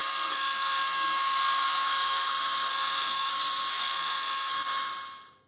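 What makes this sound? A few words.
CNC router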